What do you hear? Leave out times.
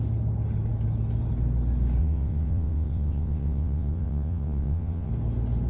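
Pickup truck's exhaust through an 8-inch Cherry Bomb glasspack muffler, a steady low rumble heard inside the cab while cruising slowly.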